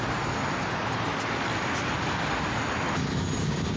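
Steady roar of road traffic. About three seconds in it changes to a lower rumble.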